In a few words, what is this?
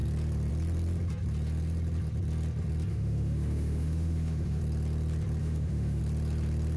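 car engine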